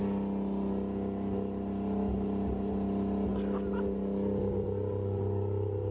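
Built, single-turbo, cammed and straight-piped Toyota 2JZ inline-six in a Mk4 Supra idling steadily, a freshly rebuilt engine on its first run.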